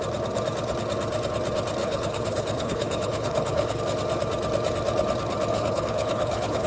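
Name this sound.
sewing machine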